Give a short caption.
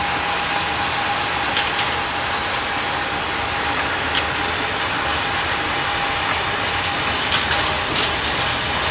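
Conrail freight train's cars rolling steadily past, with the wheels clattering and clicking over the rails.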